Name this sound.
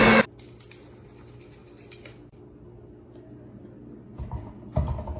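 hand mixer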